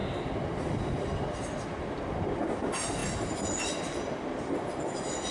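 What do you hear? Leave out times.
Two coupled Class 350 Desiro electric multiple units pulling away, with a steady rumble of wheels on rail.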